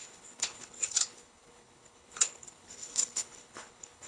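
A handful of light metallic clicks and clinks from a 9mm wrench being handled and fitted onto a valve-adjuster lock nut, the sharpest a little past halfway.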